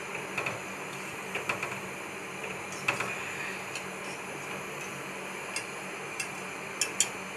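Wire whisk stirring milk in a stainless steel pot, its wires tapping the pot in scattered light clicks over a steady background hiss.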